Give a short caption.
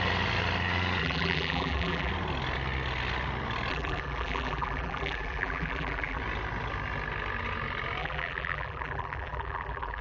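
Two Belarus diesel tractor engines running hard under heavy load, straining to drag a stuck, fully loaded trolley, with the engine note rising and falling as they labour.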